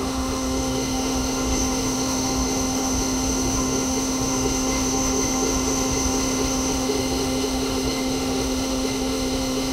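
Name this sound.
suction pump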